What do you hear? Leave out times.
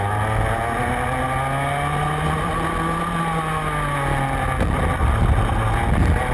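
Rotax Mini Max kart's 125cc single-cylinder two-stroke engine heard from on board at racing speed, its pitch rising and falling again and again as it accelerates out of corners and lifts into them.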